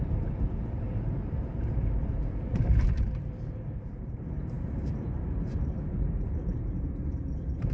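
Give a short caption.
Steady low rumble of a car driving, heard from inside the cabin: tyre and engine noise.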